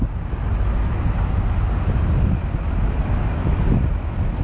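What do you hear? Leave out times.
Wind buffeting the microphone of a camera on a moving bicycle, a steady low rumble, with city road traffic underneath.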